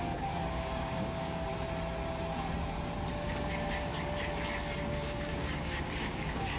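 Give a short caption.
Hydraulic stump drill on a compact wheeled machine boring into a tree stump, over the machine's steady engine drone. The drill's whine drops in pitch by steps.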